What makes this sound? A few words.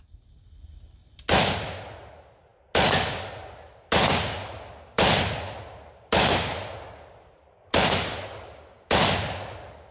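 rifle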